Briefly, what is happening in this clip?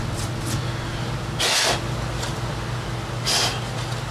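The plastic laptop bottom cover being handled and turned over by hand, giving faint scattered clicks over a steady low hum.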